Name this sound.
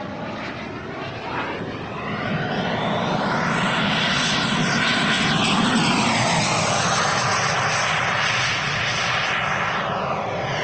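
electric ducted fan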